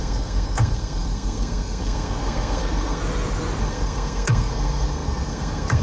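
Four sharp clicks, the first at the very start, one about half a second in, and two more near the end, over a steady low machine hum.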